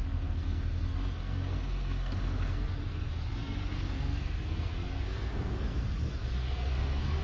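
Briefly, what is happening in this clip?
A road vehicle's engine and road noise while driving on a mountain road.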